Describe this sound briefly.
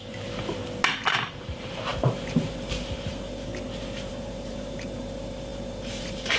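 Sharp clinks and knocks of a glass bottle and other kitchen items being handled and set down on a worktop.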